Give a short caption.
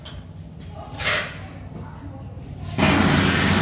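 Close handling of amplifier cables and connectors.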